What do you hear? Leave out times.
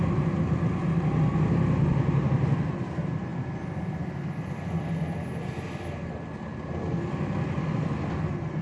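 Cummins ISL9 diesel engine of a 2011 NABI 40-SFW transit bus, heard from inside the bus.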